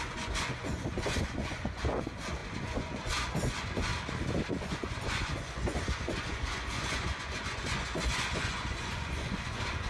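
Passenger train running on the TAZARA line, heard from the carriage while it crosses a steel girder bridge: a steady rumble of wheels on rail with frequent irregular knocks and clanks.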